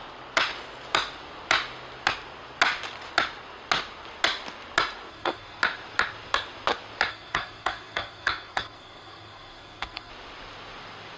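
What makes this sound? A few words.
hatchet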